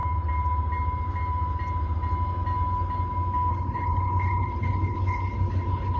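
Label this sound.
commuter train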